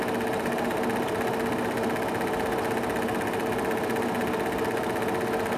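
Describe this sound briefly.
Cine film projector running: a steady mechanical whir with a constant hum. It does not change when the picture cuts from one shot to the next.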